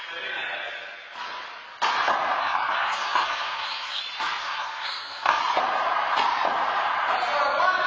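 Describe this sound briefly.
Voices echoing in a large hall.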